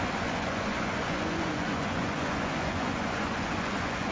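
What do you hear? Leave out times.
Forest stream rushing steadily over rocks and small rapids, an even unbroken hiss.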